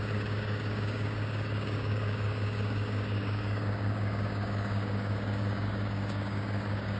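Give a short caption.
Allis-Chalmers farm tractor engine working steadily under load as it drags a weight sled down a pulling track, holding one even pitch with no revving.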